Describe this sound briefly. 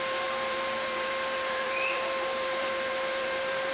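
A steady hum at one unchanging pitch with fainter overtones, over a constant hiss.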